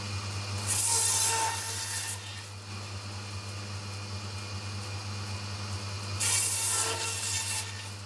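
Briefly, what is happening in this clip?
Butcher's meat bandsaw running with a steady motor hum, its blade cutting through lamb loin and bone into chops.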